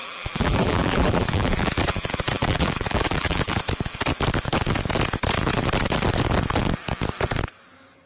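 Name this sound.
MIG welder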